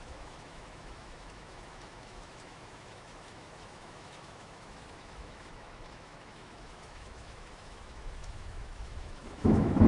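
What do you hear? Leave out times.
Steady rain falling.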